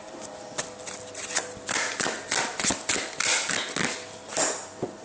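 Tarot cards shuffled by hand: a quick run of sharp card snaps and slaps, about a dozen, starting about half a second in and thinning out near the end.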